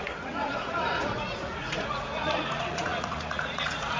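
Players' voices on the pitch shouting and calling out, overlapping and indistinct, with a few short sharp knocks after about three and a half seconds.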